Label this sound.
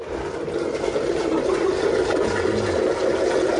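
pouring liquid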